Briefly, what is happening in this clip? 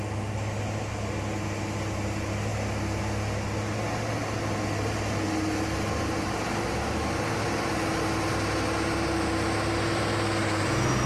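Hino 500 dump truck's diesel engine running as the truck drives along a muddy road toward the listener.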